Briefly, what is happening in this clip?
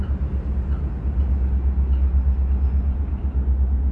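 Union Pacific freight approaching behind EMD SD70AH and SD70M diesel locomotives.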